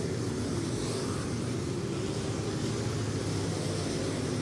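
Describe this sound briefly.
A field of USRA Limited Modified dirt-track race cars running laps together. Their V8 engines blend into a loud, steady drone whose pitches waver as cars pass and throttle through the turns.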